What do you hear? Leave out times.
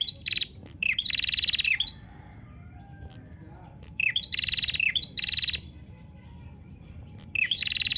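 A female prenjak calling vigorously.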